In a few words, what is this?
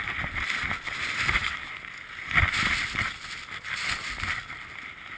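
snow sliding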